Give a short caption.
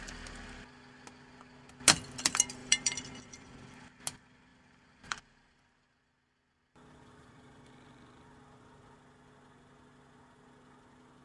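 Car engine idling while the car's tyre rolls over and crushes brittle objects on asphalt: a run of cracking and snapping.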